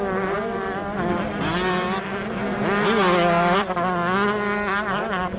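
Motocross dirt bike engines running hard on a track, their pitch rising and falling as the throttle opens and closes.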